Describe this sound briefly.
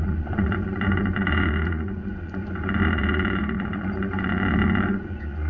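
Charter fishing boat's engine running steadily with a deep drone, heard muffled.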